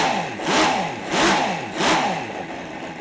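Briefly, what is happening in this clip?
Seidel UMS 7-70 seven-cylinder 70 cc glow-fuel radial model aircraft engine idling with the glow plugs unpowered.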